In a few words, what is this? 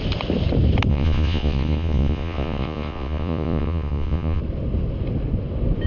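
variometer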